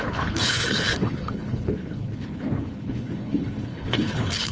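On-deck sounds of a small fishing boat on the water: wind on the microphone, water against the hull and light knocks of gear. Two short hissing bursts stand out, one about half a second in and a briefer one near the end.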